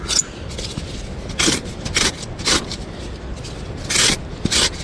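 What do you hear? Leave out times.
Block of thermocol (polystyrene foam) being scraped and gouged to cut a notch for the fishing line: irregular short scratchy strokes, some in quick runs.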